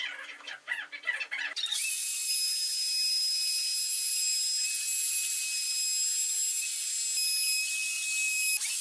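Handheld router switching on about two seconds in and running steadily at high speed with a high-pitched whine as it is guided along the walnut mirror frame against a clamped template.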